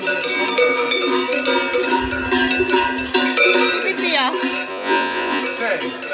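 Several large metal cowbells clanking and ringing together, their many tones overlapping continuously with irregular clanks.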